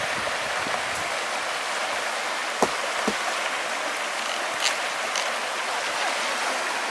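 Steady rush of running water from a mountain creek, with a few brief clicks about two and a half and four and a half seconds in.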